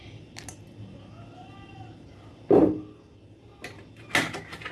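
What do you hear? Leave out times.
About a dozen irregular sharp clicks and taps.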